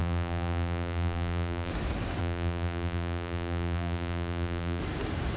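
Car engine idling steadily, a low even rumble.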